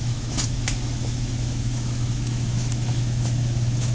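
Steady low hum, with two faint clicks a little under a second in.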